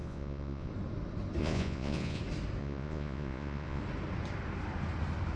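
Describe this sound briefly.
GT6NU low-floor tram running on rails, heard from on board: a steady low rumble of wheels and running gear.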